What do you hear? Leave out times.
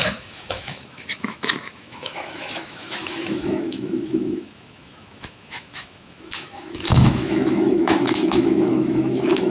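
Clear plastic wrapping crinkling and crackling as it is worked loose and peeled off a small notebook by hand.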